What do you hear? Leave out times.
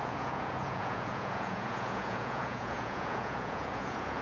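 Steady city traffic noise, with the low hum of passing vehicles' engines rising and fading a few times.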